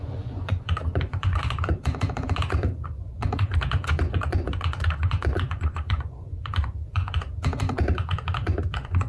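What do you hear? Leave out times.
Steady typing on a compact mechanical keyboard with KTT Kang White linear switches lubed with Krytox 205g0, foam and tape modded: a fast, irregular run of key clacks with a few short pauses.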